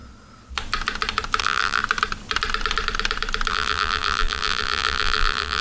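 Fast typing on a mechanical keyboard fitted with lubed NovelKeys Cream linear switches on 65 g springs: a dense run of key clacks that starts under a second in, with a short pause about two and a half seconds in.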